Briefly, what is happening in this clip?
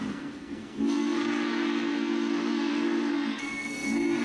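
Norfolk and Western 611 steam locomotive blowing its deep chime steam whistle in four blasts: long, long, short, long, with a thin high tone ringing under the later ones. After the whistle, a steady rumble and clickety-clack of the locomotive and cabooses rolling close past.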